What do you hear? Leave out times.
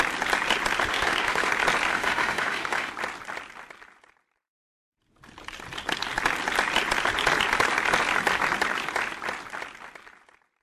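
Applause, dense clapping from many hands, in four separate rounds.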